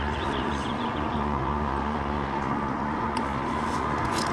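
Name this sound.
motor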